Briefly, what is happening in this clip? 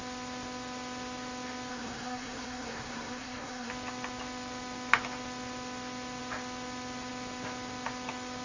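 Steady electrical hum with a few sharp key clicks from the Apple IIe keyboard.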